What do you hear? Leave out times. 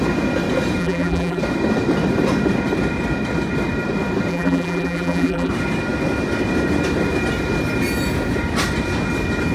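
Union Pacific freight train's cars rolling past close by: a steady rumble with wheel clicks and a continuous high wheel squeal.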